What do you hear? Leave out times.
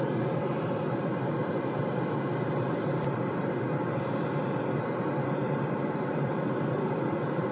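White-noise track: a steady, deep rushing noise that holds level without a break or change.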